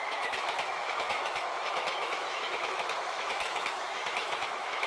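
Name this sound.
passenger train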